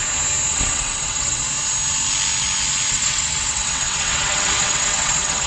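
Blade 230S electric RC helicopter in flight: a steady whine of its brushless motors over the hum of the spinning rotor blades.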